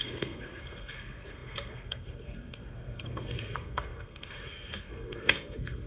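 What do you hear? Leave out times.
Scattered small metal clicks and taps of a long screwdriver working a screw inside the steel receiver of a Smith & Wesson 916A pump shotgun.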